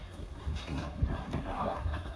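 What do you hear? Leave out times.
Children playing, with high children's calls and squeals now and then over scattered thuds and knocks.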